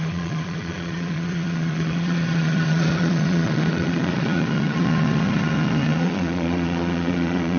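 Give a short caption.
Kubota BX23S compact tractor's three-cylinder diesel running steadily while driving its front-mounted snowblower through snow; the engine and blower noise swell and ease as the tractor works back and forth.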